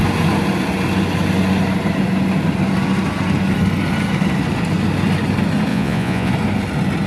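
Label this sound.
combine harvester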